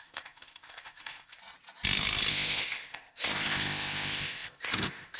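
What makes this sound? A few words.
impact wrench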